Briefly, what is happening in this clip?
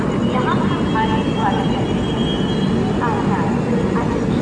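Steady low hum of a long passenger train standing at the station, with faint indistinct voices of people on the platforms.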